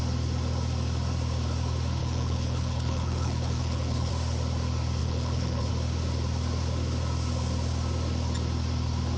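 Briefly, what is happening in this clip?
Cessna 182's piston engine and propeller droning in flight, heard from inside the cabin.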